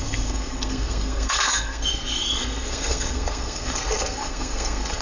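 Steel ladle stirring semolina kheer in a steel pan, clinking sharply against the pan once about one and a half seconds in, with a brief ring after it and a few softer knocks later, over a steady low hum.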